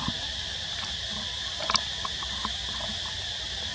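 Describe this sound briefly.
Steady high-pitched insect chorus, with a few sharp clicks.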